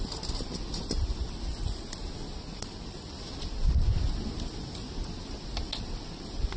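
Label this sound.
pouring water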